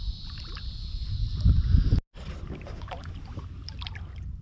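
Water and handling sounds around a kayak during the landing of a fish. A low rumble builds, then cuts off abruptly about two seconds in, followed by scattered light knocks and splashes.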